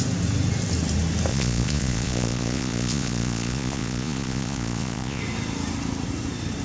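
A low, steady motor hum that slowly fades, with a few faint clicks. Two short falling chirps come in the second half.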